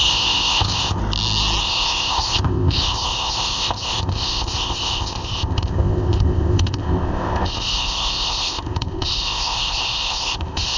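Boat's outboard motor running steadily under a loud hiss of rushing water and wind. The hiss drops out briefly several times.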